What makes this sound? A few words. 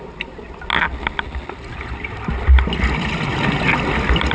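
scuba regulator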